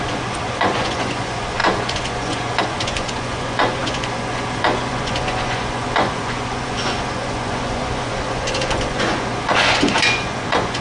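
Sharp knocks, roughly one a second, then a quicker cluster about nine and a half seconds in, over a steady low hum.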